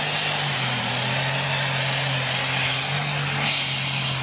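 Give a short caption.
Case IH pulling tractor's engine running at full power as it drags the weight-transfer sled down the pulling track. Loud and continuous.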